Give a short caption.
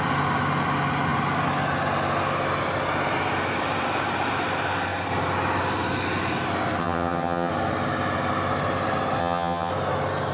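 A Vögele Super 1400 asphalt paver's diesel engine running steadily at a constant speed, a continuous drone.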